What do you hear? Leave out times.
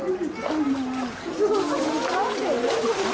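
Chatter of many visitors' voices, children among them, over water splashing from a polar bear swimming in its pool.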